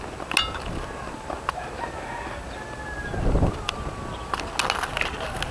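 A rooster crowing faintly, in long drawn-out calls. Two sharp clicks sound over it, the loudest about half a second in and another near the end.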